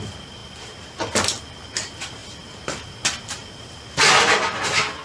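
Scattered light clicks and knocks of parts and tools being handled while a car interior is stripped, then a louder rattling scrape about four seconds in.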